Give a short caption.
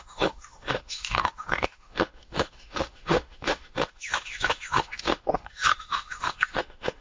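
Ice being bitten and chewed, close-miked: a rapid, continuous run of sharp crunches and cracks as pieces of frozen ice break between the teeth.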